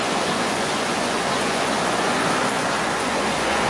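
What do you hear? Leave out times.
Heavy rain pouring down in a steady hiss, splashing on paving.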